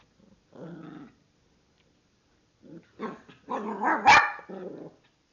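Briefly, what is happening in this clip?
Lhasa Apso puppy growling.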